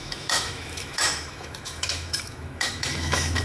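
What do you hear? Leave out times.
Spoon and fork clinking and scraping against a plastic plate of noodles while eating, in scattered sharp clinks.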